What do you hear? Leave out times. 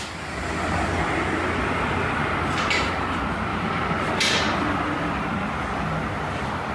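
Compressed air hissing at a tire changer while truck tires are mounted. A steady hiss builds.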